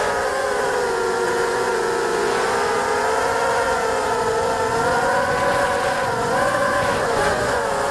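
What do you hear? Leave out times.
FPV racing drone's electric motors and propellers whining, the pitch rising and falling again and again as the throttle changes through flips and low passes.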